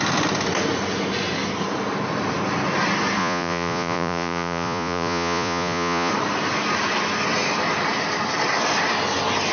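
Heavy machinery working scrap metal: a steady mechanical din, with a couple of sharp knocks about half a second and half a second in and another clank near the end.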